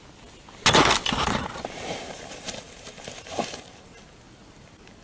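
Dry twigs and wood shavings being crunched and snapped by hand. There is a short rustle at the start, a cluster of sharp cracks about half a second in, then softer crackling that dies away around three and a half seconds in.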